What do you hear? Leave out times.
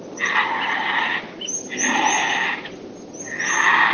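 White-backed vulture calling.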